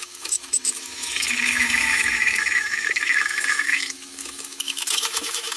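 Liquid poured through a funnel into a glass round-bottom flask, a steady pour lasting about two and a half seconds, after a few light clinks of glassware.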